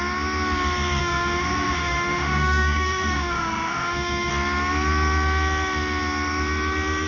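Air-powered sander running against a truck's painted body panel. Its whine dips in pitch and recovers every second or two as the pad is pressed and moved, over a steady hiss of air.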